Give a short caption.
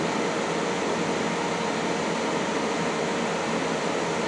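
Ninja Foodi Max Health Grill's fan running, a steady rush of air with a faint hum, as the unit heats up from cold.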